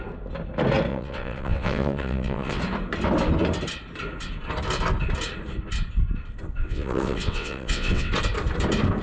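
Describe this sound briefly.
Steel load chain clanking and rattling against a shipping container as it is handled for chaining down, mixed with footsteps and knocks on a steel rolling stair.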